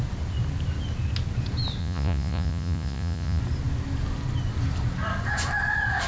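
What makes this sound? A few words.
animal call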